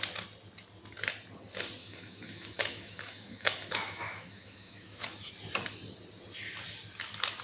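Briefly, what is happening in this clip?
3x3 Rubik's cube being turned by hand: its plastic layers click and clack in quick, irregular runs.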